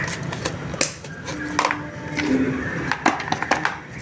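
Clear plastic lids being set and pressed onto plastic food tubs: a series of light plastic clicks and knocks, several in quick succession near the end.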